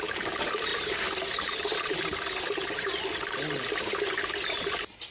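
Shallow forest stream trickling over rocks, steady, then cutting off suddenly near the end.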